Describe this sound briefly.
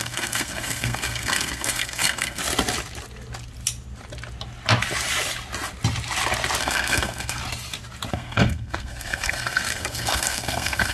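Plastic poly bubble mailer being torn open by hand, its plastic shell and bubble-wrap lining crinkling and rustling. Several sharp ripping sounds stand out.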